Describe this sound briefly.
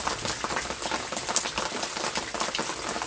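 Heavy rain: a dense, steady patter of raindrops.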